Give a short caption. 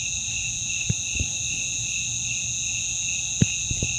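Steady chorus of night insects, several high-pitched trills, one of them finely pulsing, running on evenly. A dozen or so short soft knocks are scattered through it.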